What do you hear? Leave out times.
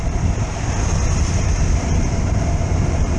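A motorcycle riding at speed: wind buffets the microphone with a heavy rumble, and the engine runs steadily underneath.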